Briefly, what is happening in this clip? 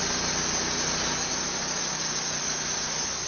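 Wood-Mizer LX150 bandsaw mill sawing through a cherry log: the band blade cutting the wood steadily over the mill's engine running under load.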